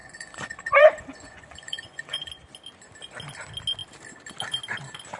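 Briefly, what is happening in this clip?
Beagles baying on hare scent in short, pitch-bending calls.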